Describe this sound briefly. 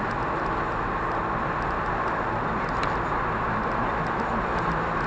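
Inside the cabin: a remapped, de-catted car engine with a stainless exhaust and an open induction kit, droning steadily at a constant cruise of about 4000 rpm, mixed with tyre and road noise.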